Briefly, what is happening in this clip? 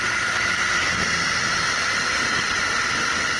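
Motorcycle on the move, heard from its own onboard camera: a steady rush of wind and road noise over a faint engine note that rises and falls gently with the throttle.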